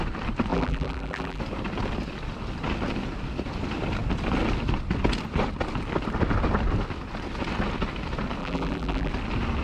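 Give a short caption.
Enduro mountain bike descending a dry, rooty dirt trail: a steady rush of wind and tyre noise on the handlebar-mounted camera's microphone, broken by frequent clicks and clatters as the bike rattles over roots and bumps.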